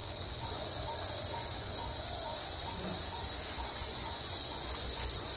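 Steady high-pitched drone of insects (cicadas or crickets) that does not change. Behind it, a faint short note repeats about twice a second.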